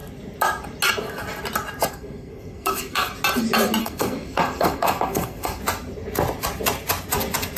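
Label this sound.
knife chopping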